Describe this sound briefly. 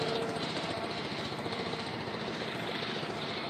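Steady vehicle and road noise, with no sharp knocks or bangs.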